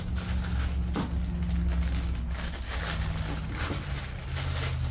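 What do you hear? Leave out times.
Clear plastic bag crinkling and rustling as it is opened by hand to take out a chainsaw chain, with a couple of sharp clicks, over a steady low hum.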